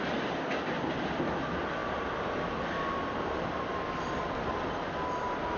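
NYC subway train heard from aboard, running through a tunnel into a station: a loud, steady rumble of wheels on rail, with a faint whine slowly falling in pitch.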